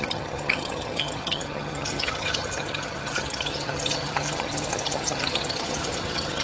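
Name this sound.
frying potatoes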